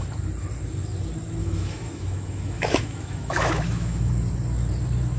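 River water sloshing and splashing around people wading neck-deep, with a sharp splash about two and a half seconds in and a short rush of water just after. A low steady rumble runs underneath.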